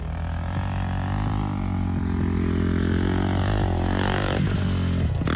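Four-wheeler (ATV) engine running under throttle, revving up with a rising pitch past the middle, and a louder burst of throttle near the end.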